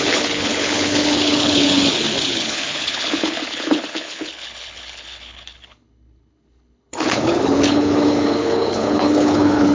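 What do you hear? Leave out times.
Bissell CleanView upright vacuum running on carpet, with a steady motor hum and scattered crackles and pops as it sucks up small crunchy debris.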